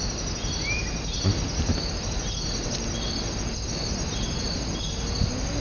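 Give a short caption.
Summer woodland ambience: a steady high-pitched trill with a regular repeating chirp.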